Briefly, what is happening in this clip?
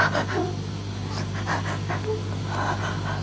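A person breathing quickly and heavily, with short breathy gasps, over a steady low electrical hum.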